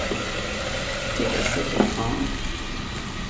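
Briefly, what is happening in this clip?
Steady low mechanical hum, with a few faint knocks.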